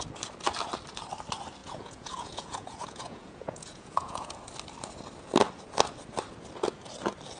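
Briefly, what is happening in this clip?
Close-up crunching as frozen frost ice is bitten and chewed.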